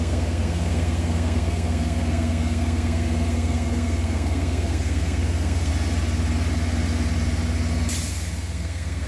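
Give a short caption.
Western Star vacuum excavation truck running at work, its Weichai diesel engine and vacuum system giving a loud, steady low drone with a constant hum.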